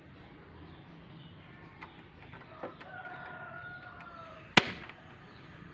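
Gas stove knob turned and its igniter snapping once, sharply, about three-quarters of the way through as the burner lights, with a fainter click a second later. Just before the snap, a rooster crows in the background in one long held call.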